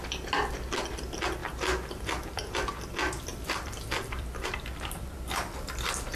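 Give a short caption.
Close-miked eating sounds: wet chewing and slurping of sauce-coated bibim noodles, with many small sticky clicks and a few longer slurps.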